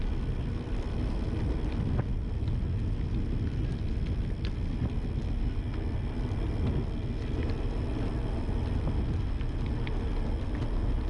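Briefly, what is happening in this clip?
Wind buffeting the microphone of a handlebar-mounted camera on a moving bicycle, mixed with the rolling of tyres over rough asphalt: a steady, loud rushing noise with a few faint ticks now and then.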